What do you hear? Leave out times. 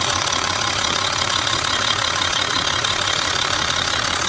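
2002 Caterpillar C12 11.9-litre inline-six diesel engine idling steadily.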